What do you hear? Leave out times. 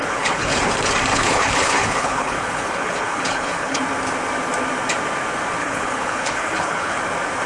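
Ride noise inside a shuttle bus: steady engine and road noise with a faint steady whine and scattered light rattles and clicks.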